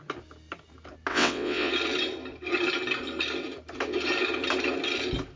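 Hasbro Marvel Legends Infinity Gauntlet's articulated plastic fingers clicking and rattling as the hand inside flexes them. A sharp click comes about one and a half seconds in, then three or four rasping stretches of about a second each.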